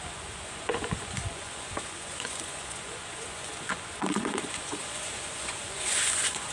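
A few scattered sharp clicks and knocks, the loudest a quick clatter about three and a half seconds in, followed by a brief high hiss.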